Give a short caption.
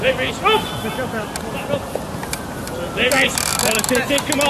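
Players' distant shouts on a football pitch.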